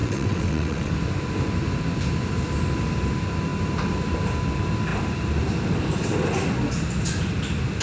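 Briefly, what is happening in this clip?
Cabin sound of an Alstom Citadis X05 light rail tram running and drawing into a stop.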